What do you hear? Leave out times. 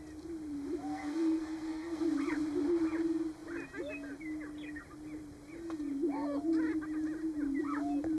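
Greater prairie-chickens booming on a lek: the males' overlapping low, hollow hoots make one steady drone, shifting slightly in pitch. Over it come many short higher calls that rise and fall.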